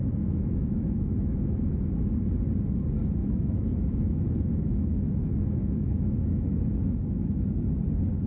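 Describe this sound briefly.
Boeing 737 MAX cabin noise during takeoff, heard from a window seat over the wing: the CFM LEAP-1B engines at takeoff thrust with a steady deep rumble through the takeoff run and liftoff.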